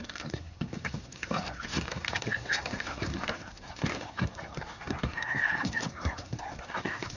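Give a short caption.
Flock of young red golden pheasants giving short high peeps and chirps a few times, over many quick taps and rustles of pecking and scratching in wood shavings.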